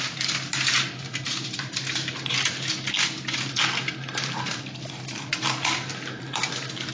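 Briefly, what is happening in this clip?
Kitchen shears cutting through a raw turkey's backbone, the rib bones giving way in a quick run of crunching snaps.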